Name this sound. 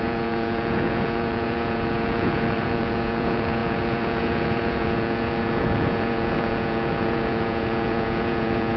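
motorcycle engine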